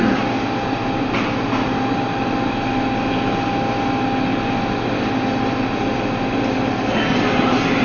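Steady background hum, a machine-like drone with a faint constant tone above it.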